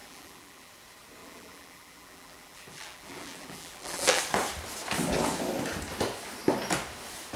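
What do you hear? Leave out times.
Irregular knocks, clicks and rustling from someone walking through the rooms of a house with a handheld camera, with camera handling noise.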